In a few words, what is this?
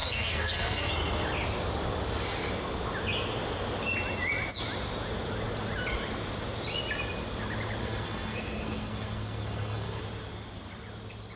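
birds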